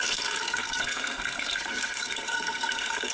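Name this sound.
pouring liquid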